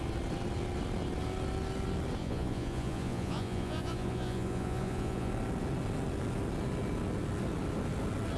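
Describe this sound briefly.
Honda CB600F Hornet's inline-four engine pulling through its stock exhaust.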